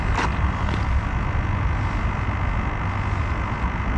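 Steady low rumble of wind buffeting the microphone, with a sharp click about half a second in and a couple of fainter clicks around it as the wooden tip-up is handled over the ice hole.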